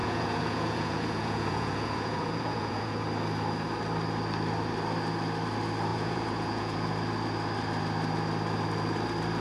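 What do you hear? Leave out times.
Small tractor's diesel engine running steadily under load while pulling cage wheels and a leveling board through flooded paddy mud, with a steady high-pitched whine above it.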